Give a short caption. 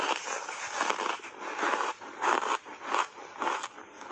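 Close-up chewing of frozen berry shaved ice in the mouth. A dense crunching comes first.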